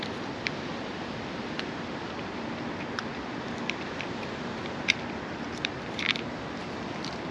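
Cat chewing its food in irregular crunchy clicks, the loudest about five and six seconds in, over a steady background hiss.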